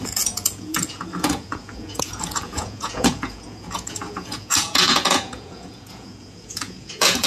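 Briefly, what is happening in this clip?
Soldering-iron tip scraping and tapping on a TV circuit board, with the board handled, while a capacitor is desoldered from it: irregular small clicks, taps and scratchy scrapes in short clusters.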